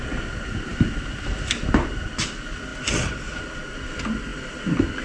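A knife trimming fat off a raw deer roast: a few short, soft slicing and handling noises of meat on a stainless steel table, over a faint steady hum.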